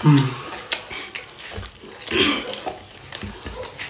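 Mouth noises of people eating sauce-covered meat with their hands: a short low grunt just after the start, wet chewing, a slurp about two and a half seconds in, and small clicks of fingers and food against a plate.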